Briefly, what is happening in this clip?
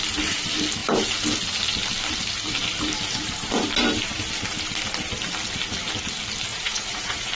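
Sliced onions sizzling in hot oil in a steel kadai, with a steel spatula scraping and knocking against the pan a few times.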